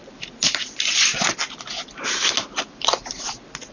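A trading card being slid into a rigid plastic top loader and handled: faint scattered clicks and short scrapes of card stock and plastic.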